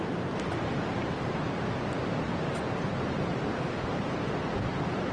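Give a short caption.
Steady rush of running water, like a nearby stream. A few faint light clicks come through it as a wooden spatula scoops canned fish filling out of a tin.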